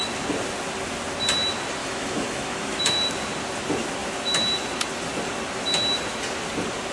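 Okuma Impact LU25 CNC lathe running with a steady mechanical hum. A sharp click with a brief high ring repeats evenly about every one and a half seconds, six times.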